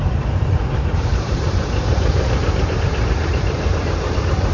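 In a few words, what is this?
whistle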